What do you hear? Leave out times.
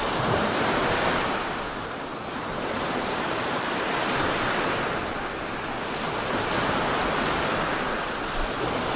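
Black noise played as a sleep sound.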